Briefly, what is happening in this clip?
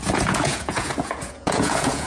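Flour bags crinkling and rustling in four bouts as a hand scoops flour out of them with a measuring cup.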